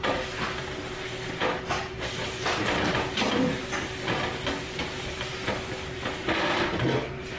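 Paper towel rubbing and squeaking against the glazed inside of a large oval black pot, with irregular knocks and scrapes as the pot is handled, over a steady faint hum.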